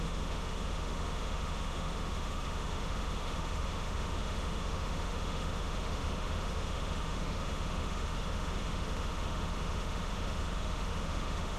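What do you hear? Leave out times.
Off-road vehicle's engine idling steadily while the vehicle stands still.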